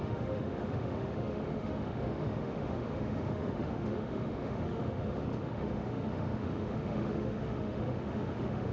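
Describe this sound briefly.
Car cabin noise at highway cruising speed: a steady rumble of tyres, engine and wind.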